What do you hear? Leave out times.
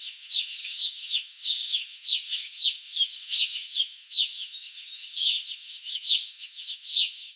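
Warbler nestlings begging at the nest.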